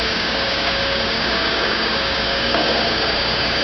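Steady electrical hum and hiss, with one faint click near the end.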